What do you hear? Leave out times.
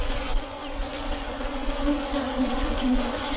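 Honey bees buzzing in a steady hum that wavers as single bees fly close past. The colony has been disturbed while its comb is cut out of a log hive.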